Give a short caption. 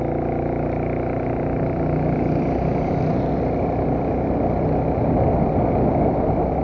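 A road vehicle driving along a street, with a loud, steady rushing noise from its motion.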